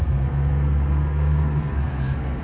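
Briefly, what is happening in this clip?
Downtown street traffic.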